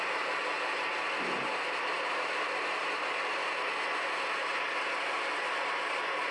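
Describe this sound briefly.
Gauge 1 live-steam model steam locomotive hissing steadily as steam blows out around its cylinders.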